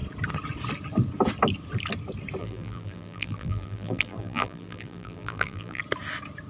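Water splashing and knocking against a small fishing boat, with irregular short knocks and splashes over a steady hum.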